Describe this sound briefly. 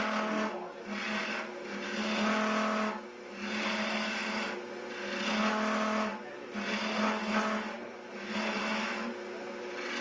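Wood lathe running with a steady motor hum while a gouge cuts a spinning wooden spindle, turning a taper.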